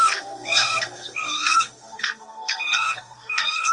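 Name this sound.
monkey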